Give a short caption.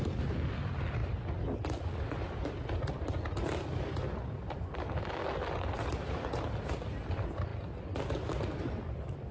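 A large aerial fireworks display: shells bursting in a steady run of loud, overlapping bangs over a continuous low rumble.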